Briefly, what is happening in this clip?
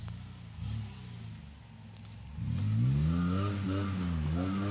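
Jeep Wrangler's engine revving under load in mud: a few short rises and falls of revs.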